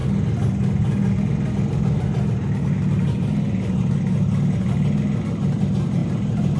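Suzuki AX100's single-cylinder two-stroke engine idling steadily.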